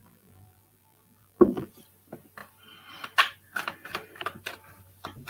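A knock about one and a half seconds in, then a run of irregular clicking taps of typing on a computer keyboard.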